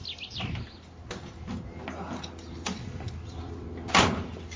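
Small clicks and a few faint bird chirps, then a single sharp clunk about four seconds in, from the door of the small classic car as its driver gets out.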